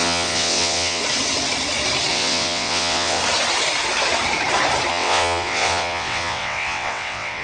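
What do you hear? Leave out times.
Model electric trains running on a layout.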